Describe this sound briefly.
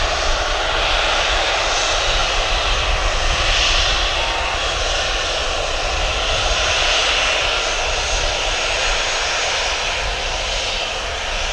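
Boeing 737-900ER's CFM56-7B jet engines running at taxi power as the airliner rolls slowly past close by.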